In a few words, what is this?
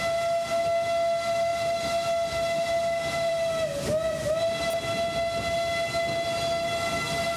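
steam whistle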